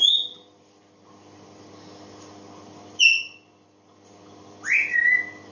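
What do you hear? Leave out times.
African grey parrot whistling.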